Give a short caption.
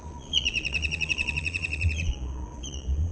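Kingfisher calling.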